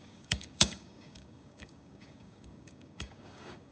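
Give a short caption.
Wet fingers pressing and patting soft ragi kali (finger-millet dough) in a ceramic bowl: soft squishes with scattered sharp clicks against the bowl.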